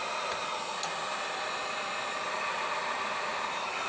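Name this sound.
heat gun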